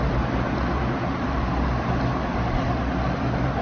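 Steady low background rumble and hiss with no distinct events.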